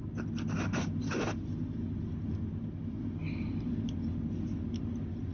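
Light metallic clicks and scrapes of a loosened starter mounting bolt and socket being worked out by hand among engine-bay parts, loudest about a second in, over a steady low hum.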